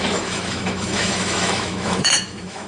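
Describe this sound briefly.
Stainless steel fork clinking and scraping against a ceramic plate while cutting a pizza slice: several separate clinks.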